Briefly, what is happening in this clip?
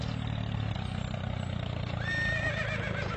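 Steady low motor hum of the toy tractor as it drags a cultivator through sand.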